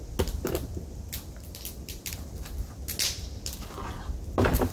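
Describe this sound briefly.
Old weathered wooden boards and poles knocking and cracking as they are pulled loose and dropped: a run of irregular wooden knocks.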